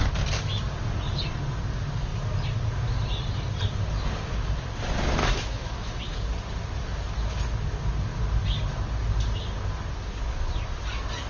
Sound effects > Animals
20250905 18h31 Gergueil - Birdfeeder A-B 1m DJI3
Subject : A A-B 1m wide recording of a bird-feeder in Gergueil. Mics were both about 1m away from feeder but up a tree where the birds hang out. Date YMD : 2025 September 05 around 18h31 Location : Gergueil 21410 Cote d'or France Hardware : DJI mic 3 A-B configuration, internal recording original. Weather : Little wind, some clouds nice temp but on the cold side. Processing : Synced trimmed and normalised in Audacity.
21410, DJI, France, Dji-mic3, bird, flaps, A-B, MIC-3